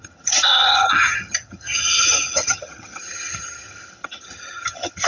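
Trading cards being slid off a stack and shuffled by hand: a papery swish about half a second in, a softer rustle through the middle, and a few light card taps near the end.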